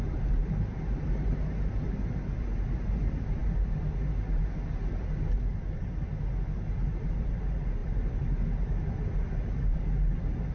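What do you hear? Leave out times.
Car on the move: a steady low rumble of engine and road noise.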